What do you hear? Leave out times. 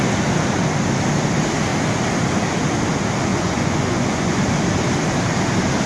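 Heavy ocean surf.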